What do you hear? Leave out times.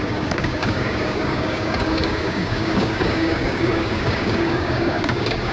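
Small electric tramcar on 2 ft 9 in narrow-gauge track, heard from its open top deck.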